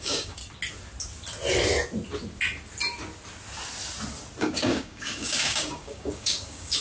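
Metal spoons and chopsticks clinking and scraping against bowls in scattered, irregular clicks as two people eat.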